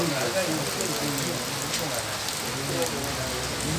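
Steady rain falling on a wet, puddled street, with people talking in the background.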